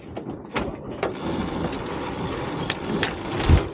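Sailing yacht's sheet winch being worked during a tack: a few sharp ratchet clicks, then a steady rushing whir of line for about two and a half seconds, ending in a heavy thump near the end.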